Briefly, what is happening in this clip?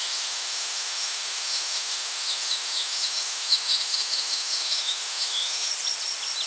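Woodland songbirds chirping and twittering in quick runs of short high notes, scattered throughout. Underneath are a steady high-pitched whine and a soft hiss.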